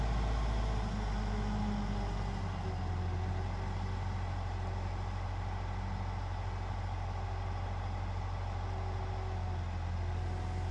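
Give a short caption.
Case IH 9370 four-wheel-drive tractor's Cummins N14 six-cylinder diesel idling steadily.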